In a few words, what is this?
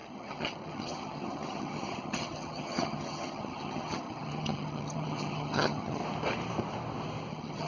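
practice spear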